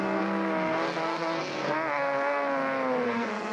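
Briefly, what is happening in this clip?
Rallycross car engines, a BMW 323i straight-six among them, racing at full throttle. Their pitch climbs under acceleration and drops at each gear change or lift, over and over, with several engines overlapping.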